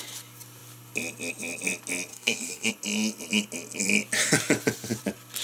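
A man's voice making a quick run of wordless, sung or mouthed syllables for about four seconds, starting about a second in, with a faster, breathier flurry near the end. A faint steady low hum runs underneath.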